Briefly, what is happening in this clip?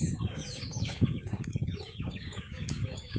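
Close-up chewing and crunching of fried fish and raw vegetable slices: a quick, irregular run of crunches and mouth clicks.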